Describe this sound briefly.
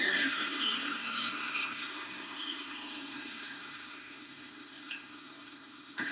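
Model jet turbine spinning with a steady whine during its cool-down cycle.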